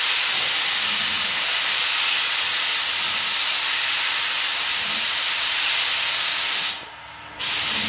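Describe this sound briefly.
Iwata AirGunsa spray gun with a 1.3 mm nozzle hissing steadily as it sprays clear coat in long passes.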